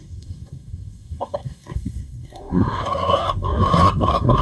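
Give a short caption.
Young chickens calling: two long, rapidly pulsing calls held at an even pitch.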